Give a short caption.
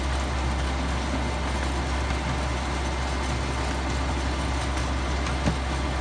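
Miniature ride-on train locomotive's engine running steadily while the train rolls along, with a steady low drone and a faint constant whine, and a couple of light clicks from the track.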